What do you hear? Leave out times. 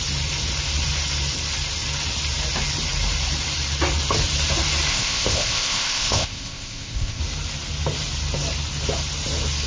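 Chicken wings, onion and garlic sizzling in oil in a non-stick wok, with scattered taps and scrapes as they are stirred.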